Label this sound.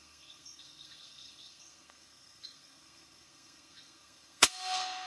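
air rifle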